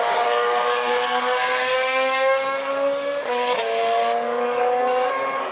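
Red Bull Formula One car's engine at high revs as it passes and pulls away, its pitch climbing through the gears, with sharp upshifts about half a second and about three and a half seconds in.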